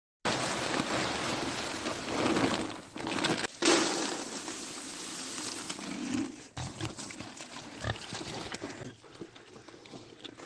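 Pigs grunting and snuffling at a metal pan of feed pellets, loudest over the first several seconds. Then a pig eats from the pan, with quieter chewing clicks.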